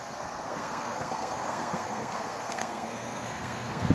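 Steady, even rushing outdoor background noise with no distinct events.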